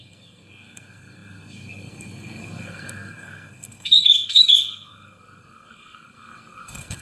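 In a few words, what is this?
bulbul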